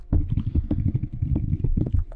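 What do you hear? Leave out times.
Fast close-microphone ASMR triggers.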